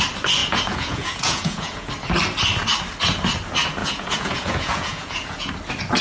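A dog making short, irregular breathy sounds several times over, fairly quiet.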